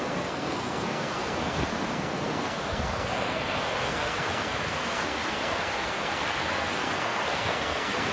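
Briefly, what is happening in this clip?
Ocean surf breaking and washing up a shallow beach: a steady rushing noise that swells a little at times.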